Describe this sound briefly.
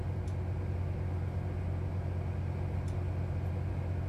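Inside a 2010 New Flyer DE60LF articulated hybrid bus under way: its Cummins ISL diesel engine and Allison hybrid drive make a steady low drone, with scattered light rattling clicks.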